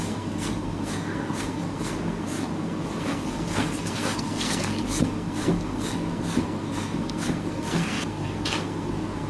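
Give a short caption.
Steel nail nippers cutting and scraping away a thickened, fungus-infected toenail.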